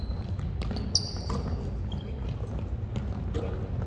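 Basketball bouncing on a hardwood gym floor as players dribble, a few irregular thuds with the sharpest about a second in. Short high squeaks of sneakers on the wooden court come in near the start and about a second in.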